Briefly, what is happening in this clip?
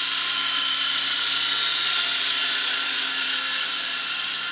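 Micro electric RC helicopter in flight.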